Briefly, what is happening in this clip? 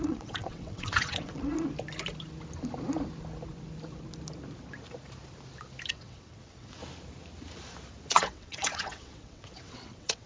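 Water trickling and sloshing around a small fishing boat.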